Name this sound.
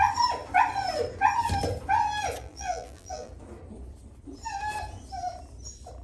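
kitten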